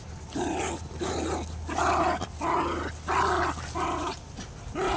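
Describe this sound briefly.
Dogs play-growling while tugging on a toy between them.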